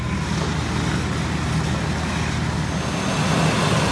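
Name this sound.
vehicle engine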